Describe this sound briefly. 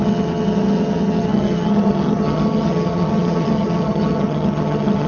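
DJI Phantom quadcopter's electric motors and propellers running steadily in flight, heard close from the onboard GoPro: a loud, even hum of several rotors beating slightly against each other, with a thin high whine.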